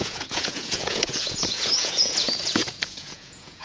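A cardboard box being opened by hand: cardboard flaps and the paper inside rustling and scraping, with a run of sharp clicks and knocks. It goes quieter about three seconds in.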